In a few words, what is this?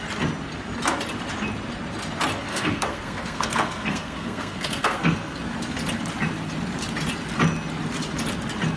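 packing machine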